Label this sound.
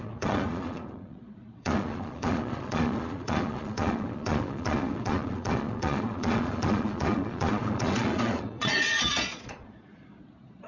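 hammer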